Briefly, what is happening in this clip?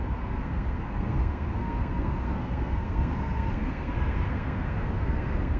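Steady road and engine noise of a car driving at speed on a multi-lane highway, heard from inside the moving car.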